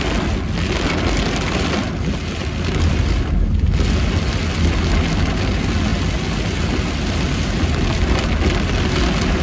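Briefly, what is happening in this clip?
Heavy rain falling on a car being driven: a steady hiss of rain over a low rumble from the car.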